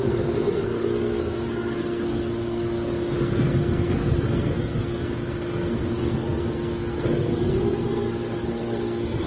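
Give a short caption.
Hydraulic baler's electric motors and hydraulic pumps running with a steady hum.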